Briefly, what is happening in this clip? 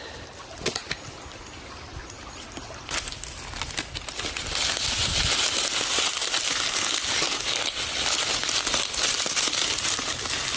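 Dry grass and dead leaves crunching and crinkling as they are handled and crushed together into a tinder bundle.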